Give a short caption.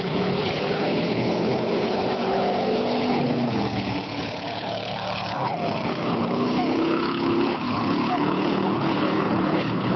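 Engines of several full-size cars and trucks racing around an oval track, revving up and down as they pass, loud throughout.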